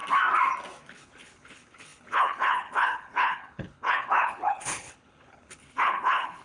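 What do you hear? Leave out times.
A dog barking repeatedly, in clusters of several short sharp barks with pauses between.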